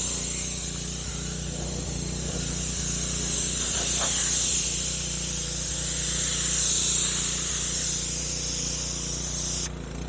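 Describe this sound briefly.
Pressure washer spraying through a wheeled four-nozzle undercarriage cleaner: a steady hiss of water jets over the steady hum of the running pressure washer.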